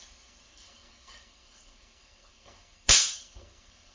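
A motor-run capacitor charged to about 400 volts DC is discharged, giving one sharp, loud bang about three seconds in, followed half a second later by a much fainter snap.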